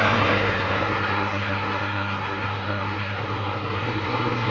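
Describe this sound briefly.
Bus engine running steadily, heard from inside the passenger cabin as a low hum.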